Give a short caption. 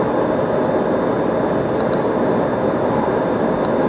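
Steady road and tyre noise heard from inside a car cruising at highway speed, with a faint high steady tone running under it.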